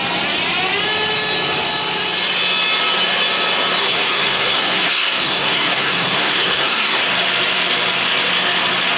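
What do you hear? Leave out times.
Double-bladed circular sawmill running and cutting through a log.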